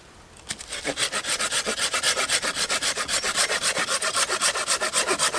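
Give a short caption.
Small hand saw cutting through a green sapling pole in quick, even back-and-forth strokes.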